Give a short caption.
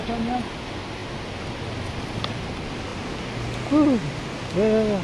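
Steady rush of a flooded river's water.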